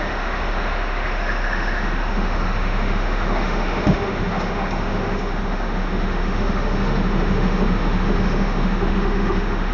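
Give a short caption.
Scania R560's V8 diesel engine idling steadily.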